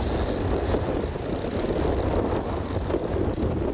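Boat outboard motor running steadily, with wind on the microphone and waves washing in the wake.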